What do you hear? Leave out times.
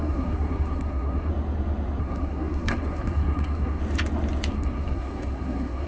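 A few light clicks and taps over a low steady hum.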